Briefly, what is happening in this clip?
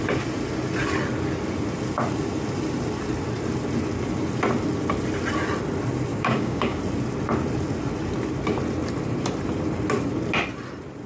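A wooden spoon stirs ground beef and tomato sauce in a pan, knocking against the pan now and then.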